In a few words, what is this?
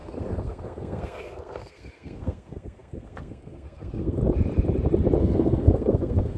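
wind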